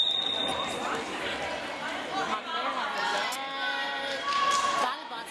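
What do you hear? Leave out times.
Volleyball match in a gymnasium: the ball being hit and bouncing on the hardwood floor in scattered sharp thuds, over steady chatter from spectators and players.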